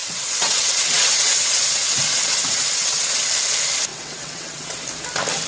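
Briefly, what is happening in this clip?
Mushrooms and vegetables sizzling in a hot oiled wok as a metal spatula stirs and tosses them.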